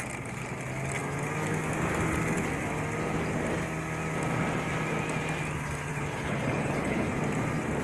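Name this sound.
snowmobile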